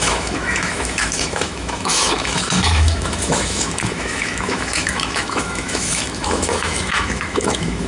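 Chewing and mouth sounds of people eating by hand, with scattered small clicks and smacks as fingers pick through a fish head and rice.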